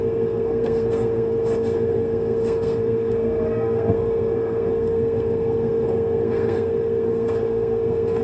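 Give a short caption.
A steady mid-pitched hum throughout.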